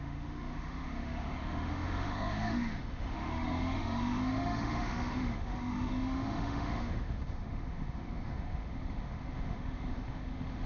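KTM LC8c 799cc parallel-twin engine of a 2019 KTM 790 Adventure accelerating hard out of a corner. It revs up through three gears, with upshifts about two and a half and five and a half seconds in, then settles to a steady cruise.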